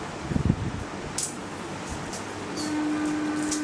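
Steady fan-like noise with a few soft low knocks in the first second and brief clicks. A steady low hum joins near the end.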